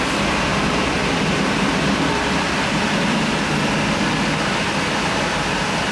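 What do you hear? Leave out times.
Steady room noise: an even hiss with no distinct events, like a fan or air conditioning running.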